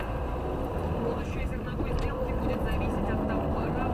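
Car engine and road noise heard from inside the cabin as the car gathers speed from walking pace, a steady low rumble, with faint radio talk underneath.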